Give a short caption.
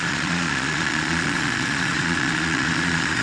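Large Jacobson mower's engine running steadily under load while mowing, slowly growing louder.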